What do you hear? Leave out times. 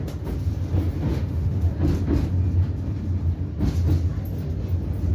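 A 71-623-02 low-floor tram running along its track, heard from inside the passenger cabin: a steady, loud low rumble from the running gear and motors.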